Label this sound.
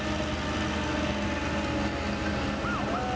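fire engine siren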